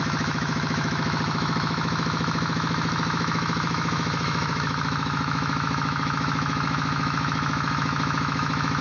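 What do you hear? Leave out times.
Vikyno RV145-2 14 hp single-cylinder water-cooled diesel engine running steadily, with a rapid, even chugging from its firing strokes.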